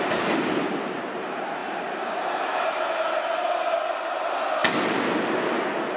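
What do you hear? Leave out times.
A large stadium crowd singing and chanting, with four sharp firecracker bangs that echo off.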